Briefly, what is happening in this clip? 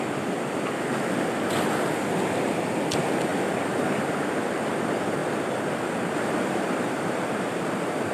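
Shallow rocky river rushing steadily over stones.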